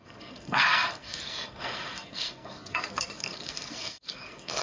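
Close-up eating sounds of chicken curry eaten by hand: wet chewing and smacking, with a louder noisy mouth sound about a second in and another near the end.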